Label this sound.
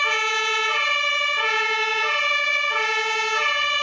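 siren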